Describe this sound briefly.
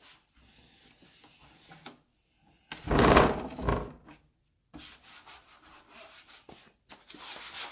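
Melamine foam sponge scrubbing the plastic case of a Macintosh 512Ke in quick strokes.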